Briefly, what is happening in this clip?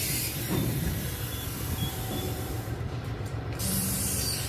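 Amtrak diesel locomotives, Siemens ALC-42 Chargers among them, rolling slowly past at close range: a low engine rumble under a loud, steady hiss.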